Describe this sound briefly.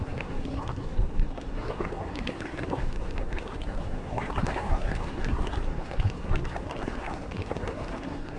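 Flowing, splashing water running steadily, with many small irregular splashes and a few louder swells.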